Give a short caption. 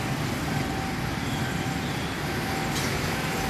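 Level-crossing warning signal sounding a faint, repeated tone while the barrier arms lower, over a steady noise of road traffic and surroundings.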